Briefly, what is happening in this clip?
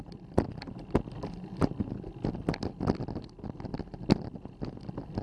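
Irregular knocks and rattles of a bike-mounted action camera riding over a rough track, over a low rumble, with some wind on the microphone.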